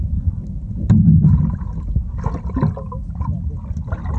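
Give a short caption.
Low, muffled sloshing and gurgling of water over a phone microphone held underwater, with irregular knocks and bumps as the phone moves.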